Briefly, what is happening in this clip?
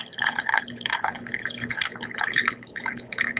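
Elderberry tea being poured into a mug.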